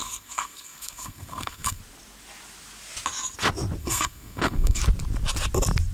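Handling noise on the recording camera or phone: scattered faint taps and clicks, then from about three and a half seconds in loud, close knocks and rubbing as the device is grabbed and moved.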